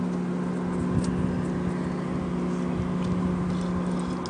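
A motor running steadily with an even, unchanging hum, likely a boat motor, with a few faint splashes of water.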